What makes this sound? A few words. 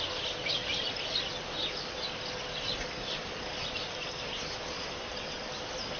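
birds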